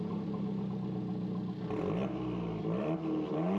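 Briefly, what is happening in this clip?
Alfa Romeo 4C's 1.75-litre turbocharged four-cylinder cold-started, heard from behind at the exhaust.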